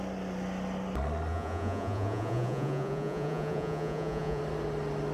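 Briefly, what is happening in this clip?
Four-wheel-drive ute's engine working under load in mud.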